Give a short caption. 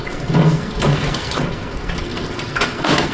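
Thick, wet blood sausage filling sloshing and splattering as it is poured from a stainless steel bowl into a plastic tub, with a few louder splashes.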